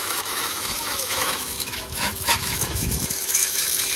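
A home-made pressure washer pump running with a faint steady hum while water sprays from the gun, and a few light knocks about halfway through.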